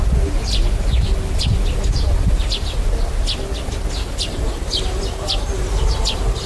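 Songbirds chirping over and over in short, quick, falling high notes, about two a second, over a low steady rumble.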